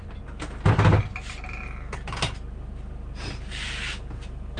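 Curtain fabric being handled on a wooden table: a couple of sharp knocks about a second in, a brief high squeak just after, then several short rustling swishes of cloth.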